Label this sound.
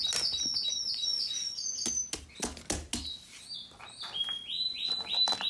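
bird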